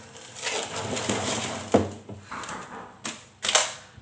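Plastic cling film being pulled, stretched and crinkled over a dish of bread dough, with a sharp snap about two seconds in and two short crackles near the end as it is pressed down.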